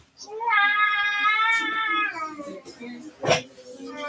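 A long, high, drawn-out cry held for about two seconds, dipping in pitch as it fades, followed near the end by a single sharp click.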